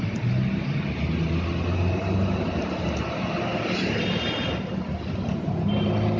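Road traffic: vehicle engines running and passing out of sight, a steady low rumble that swells and fades.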